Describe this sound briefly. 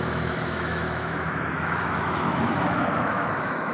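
Road traffic passing on a two-lane road: cars and motorbikes approach and go by one after another, their engine and tyre noise swelling and fading.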